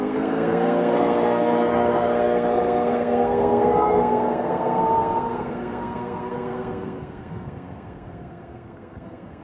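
Can-Am Outlander 850 ATV's V-twin engine pulling away under light throttle, its pitch rising steadily for about five seconds. It then holds and eases off, getting quieter near the end.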